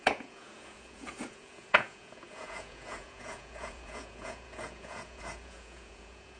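Two sharp clicks, then a run of about nine quick rubbing strokes, roughly three a second.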